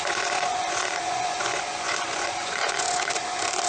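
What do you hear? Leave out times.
A steady machine hum with a constant tone throughout.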